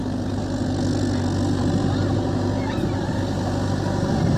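Diesel engines of a farm tractor and a backhoe loader running at a steady idle, with a short low thump near the end.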